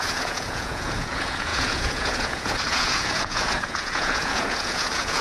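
Trek Slash 9.8 mountain bike riding down a dirt trail: a steady rush of tyre noise, trail rattle and wind on the camera microphone, with one sharp click a little past halfway.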